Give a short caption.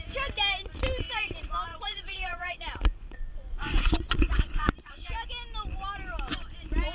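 Several children's voices talking and calling out over each other, with a steady low rumble from the moving limousine underneath.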